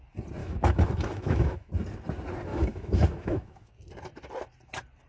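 Muffled handling noise: rubbing, scraping and dull knocks on the recording phone's covered microphone, loudest between about a half and three and a half seconds in, then a few sharp clicks near the end.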